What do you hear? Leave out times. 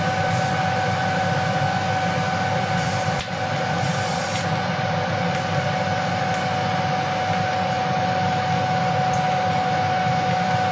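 TIG welding with an inverter welder: a steady whining hum with one constant high tone over a low noise.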